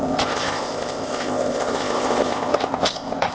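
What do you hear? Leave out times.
Skateboard wheels rolling on concrete and asphalt, with several sharp clacks of the board hitting the ground.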